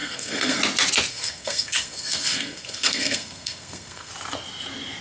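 Scattered small plastic clicks and taps as a Nokia 6070 mobile phone is handled and its back cover and keys are worked, with a cluster of sharp clicks about half a second in.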